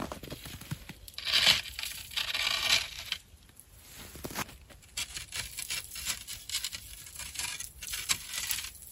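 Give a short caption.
Slabs of ice scraping and grating against each other as they are fitted onto a stick frame, with crunching steps in frozen snow. The sounds come as a string of separate, uneven scrapes and crunches.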